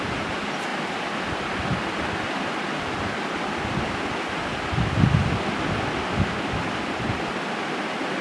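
Steady rushing noise with no tone in it, with a few short low bumps about five seconds in and again near the end.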